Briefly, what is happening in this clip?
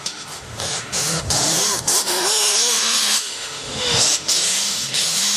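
Small two-stroke petrol engine of an HPI Baja large-scale RC buggy, revving up and down again and again as it is driven.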